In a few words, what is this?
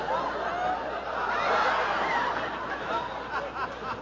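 audience laughter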